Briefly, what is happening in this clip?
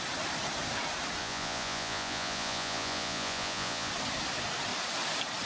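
Water cascading over rocks in a close small waterfall, a dense, steady rushing hiss.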